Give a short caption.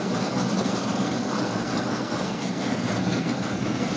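A motor vehicle driving, heard from inside.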